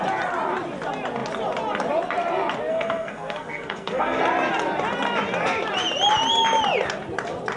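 Men's voices shouting and calling out across an open sports field, with one long drawn-out shout about five and a half seconds in.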